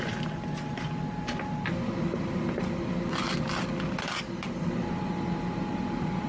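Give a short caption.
Light clicks and taps from handling plastic and glass kitchenware over a steady low hum with a faint held tone.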